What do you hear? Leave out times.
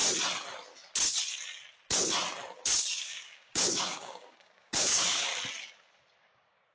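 Rapid rifle fire at feral hogs from two shooters side by side, one rifle suppressed and one unsuppressed.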